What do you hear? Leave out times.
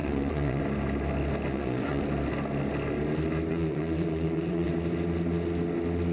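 Twin small two-stroke engines of a Lazair ultralight droning under heavy wind rush over the airframe.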